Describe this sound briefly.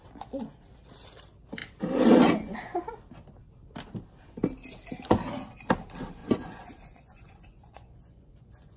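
Hands rummaging and rubbing through folded paper number slips in a ceramic mug, with scattered small clicks and clinks of a spoon and tin cans being handled.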